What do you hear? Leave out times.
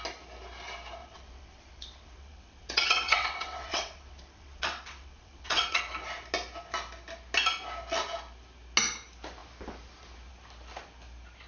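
A metal spoon clinking and scraping against a tin can and a glass bowl as condensed cream of chicken soup is spooned out into mayonnaise. Scattered single clinks and taps.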